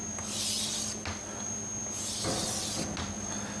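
Chalk scraping on a chalkboard in two faint strokes as a curve is drawn, with a light tap about a second in. A faint steady hum lies underneath.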